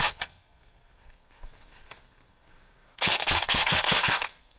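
AKS-74U airsoft electric rifle firing full-auto: a rapid string of sharp clacking shots that stops about half a second in, then a second burst of roughly a second and a half starting about three seconds in.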